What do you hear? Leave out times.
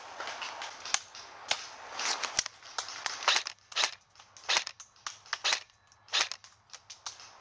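Airsoft rifle shots.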